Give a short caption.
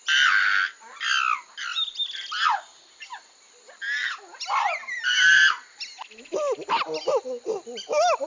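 Monkeys calling: a string of high screeches and chirping calls, many sliding up and down in pitch.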